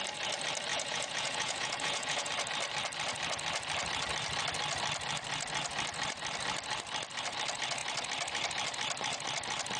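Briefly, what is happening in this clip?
Consew 2050 cylinder-arm walking-foot sewing machine stitching through thick layers of leather: a fast, steady run of needle strokes.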